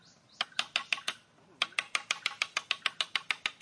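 Hammer tapping a nail into a wooden slat in quick, light strokes. A short run of taps comes first, then a brief pause, then a steady run of about six taps a second.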